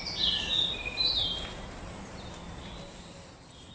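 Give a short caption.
Small songbirds chirping and twittering in short, high phrases over a faint background hiss.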